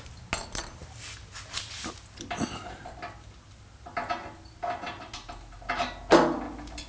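Steel mounting bolts clinking and knocking against the cast-iron lathe pedestal and bed as they are handled and pushed up into place, a scatter of short metal clicks with one louder knock about six seconds in.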